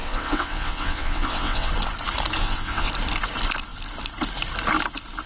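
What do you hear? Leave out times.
Mountain bike riding over a leaf-strewn forest trail, heard from a camera on the bike or rider: a steady rolling rumble and rattle, with wind on the microphone.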